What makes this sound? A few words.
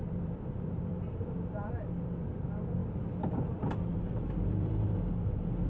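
car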